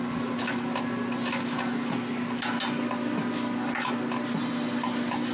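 A dozen or more small, sharp clicks and ticks at irregular intervals over a steady low hum.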